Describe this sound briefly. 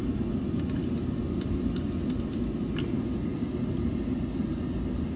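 Small clicks and taps of a screwdriver and tweezers on the plastic parts of a computer mouse being reassembled.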